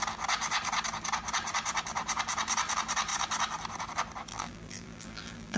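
Instant scratch-off lottery ticket being scratched with a handheld scratching tool: rapid, even back-and-forth strokes that stop about four seconds in.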